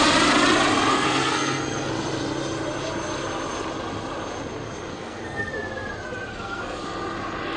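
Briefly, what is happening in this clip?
Large radio-controlled scale SA-315B Lama helicopter with a Jakadofsky Pro X kerosene turbine, flying past with a high turbine whine and rotor noise.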